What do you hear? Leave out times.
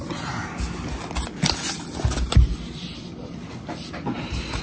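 Scissors cutting through the packing tape along a cardboard mailer box, with scraping and rustling of the cardboard.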